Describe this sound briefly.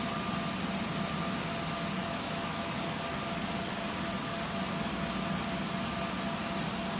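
UV laser marking machine running steadily while it engraves glass: an even hiss and low hum with a faint constant whine, unchanging throughout.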